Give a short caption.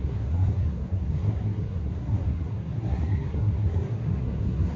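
Monster truck's supercharged V8 engine idling steadily at close range.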